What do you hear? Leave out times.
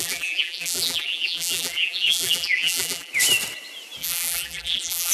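Birds chirping.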